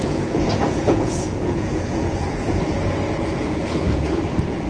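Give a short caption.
Running noise of a GySEV Siemens Taurus electric locomotive and the coupled passenger coach, heard from the coach just behind the locomotive: a steady rolling rumble of wheels on rail with scattered sharp clicks and knocks from the wheels passing over rail joints.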